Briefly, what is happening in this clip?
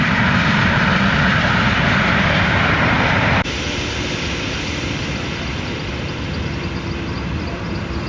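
Boeing 737-800's CFM56 jet engines landing: a steady distant rumble on approach.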